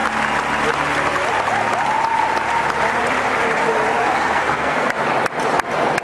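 Large crowd applauding steadily, with a few sharp clicks near the end.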